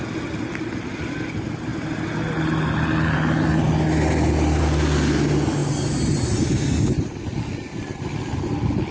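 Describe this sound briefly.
Motor vehicles driving past on a road.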